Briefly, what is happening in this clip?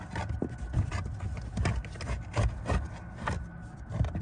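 A pleated cabin air filter being slid into the plastic filter housing of a 2021 Tesla Model 3: irregular rubbing and scraping with a series of sharp clicks and knocks as its frame catches on the housing.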